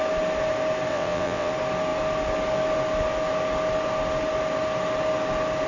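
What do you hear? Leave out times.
Graphics-card fans of a running multi-GPU mining rig, spinning at about 80–90% with a steady whine.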